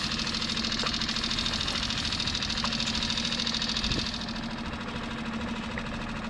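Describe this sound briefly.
Small boat motor running steadily with a constant hum.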